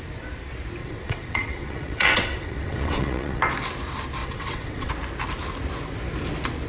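Light clicks and knocks of small objects being handled, with one louder clatter about one and a half seconds in, over a steady low hum.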